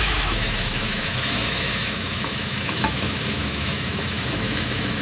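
Chopped onions and tomatoes sizzling in hot oil in a wok while a wooden spatula stirs and scrapes through them; the sizzle is a steady hiss that eases slightly.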